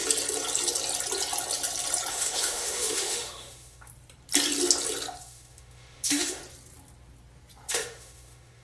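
A rushing, water-like noise, like a toilet flush, for about four seconds. It is followed by four short bursts of similar noise roughly every one and a half seconds, over a steady low hum.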